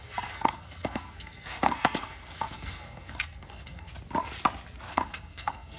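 Handball rally: a small rubber ball smacked by gloved hands and rebounding off the wall and court, a run of about a dozen sharp, irregularly spaced slaps.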